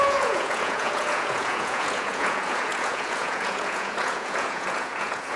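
Crowd applause, many hands clapping, fading out near the end.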